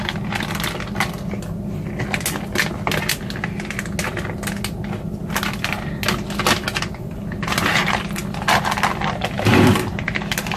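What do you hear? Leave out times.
Plastic zip-top freezer bags crinkling and crackling in irregular small clicks as they are pressed down into a pot of hot water, the water squeezing the air out of the bags before they are sealed.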